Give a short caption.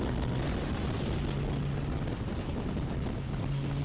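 Onboard sound of a motorcycle on the move: its engine running under a loud, steady rush of wind, the engine note rising and falling with the throttle.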